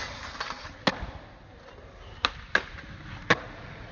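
Skateboard doing a backside Smith grind on a rail: a sharp pop and a clack of the trucks onto the rail, a scraping grind of about a second, and a hard clack on landing. The wheels then roll on concrete, with three more sharp board clacks in the second half.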